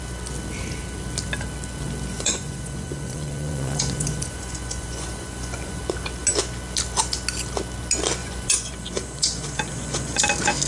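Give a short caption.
Close-miked eating sounds: a metal fork clinking and scraping on a ceramic plate of fried instant noodles, with wet chewing, as scattered irregular clicks.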